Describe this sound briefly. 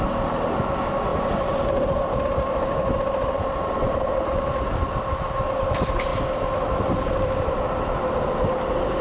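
Electric motor of a Kawasaki KLX electric conversion whining steadily while riding at around 50 km/h, over wind and road rumble.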